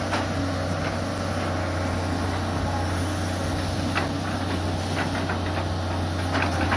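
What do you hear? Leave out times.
Hitachi UH045-5 long-reach hydraulic excavator running under work.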